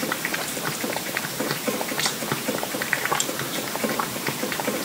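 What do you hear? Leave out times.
Cat lapping milk from a ceramic bowl with its tongue.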